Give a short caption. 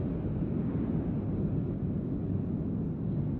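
Steady low rumble of a metro train running through the station.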